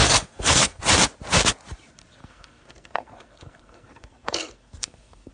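Handling noise from a smartphone being fumbled and adjusted while it records: four loud scraping bumps against the microphone, about two a second, in the first two seconds, then scattered quieter clicks and taps.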